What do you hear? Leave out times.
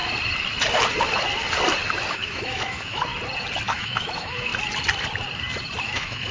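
Water trickling and splashing over a steady, high, shrill night-insect chorus, with scattered small clicks.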